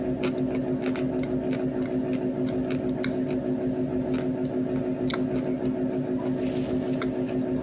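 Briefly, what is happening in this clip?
Close-up mouth sounds of chewing soaked lumps of chalk: soft squishy, wet clicks and small crunches.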